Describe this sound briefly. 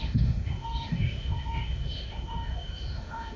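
Wind rumbling on the microphone.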